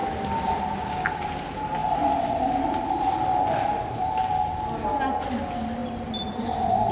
Schonbrunn desert house pigeons, Vienna
small pigeons and other birds in the desert house at Schonbrunn